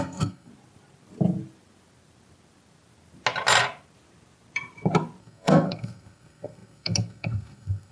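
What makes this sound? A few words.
tools on metal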